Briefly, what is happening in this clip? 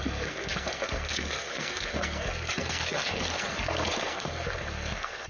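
Creek water running and splashing, with many small clicks and knocks and a low, uneven rumble that comes and goes.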